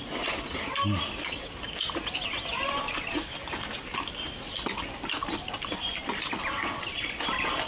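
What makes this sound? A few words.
insects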